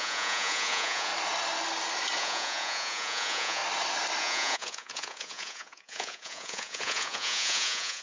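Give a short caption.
Siemens electric hand mixer beating a crumbly bread dough of grain and flour.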